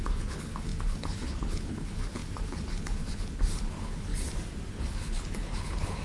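Stylus writing on a tablet: faint scratching strokes and light taps as an equation is handwritten, over a low steady hum.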